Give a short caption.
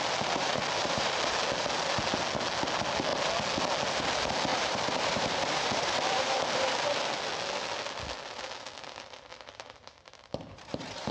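Consumer fireworks (category 2 cakes and T2 single shots) firing in a dense, continuous barrage of bangs and crackling.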